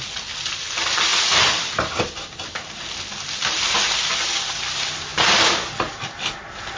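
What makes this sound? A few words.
plaster scraping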